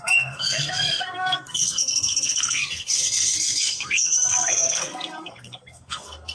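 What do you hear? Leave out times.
A mixed aviary flock of mynas, starlings and other small caged birds calling over one another: fast chattering runs, high whistled notes and squawks, with short lulls.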